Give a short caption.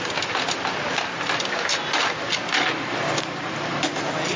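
Metal kebab skewers and a wire grill basket clinking and scraping as they are handled on a charcoal grill, many short sharp clicks over a steady hiss.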